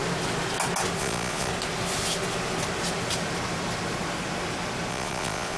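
Steady mechanical hum of a small room, like a fan running, with two sharp clicks close together about a second in.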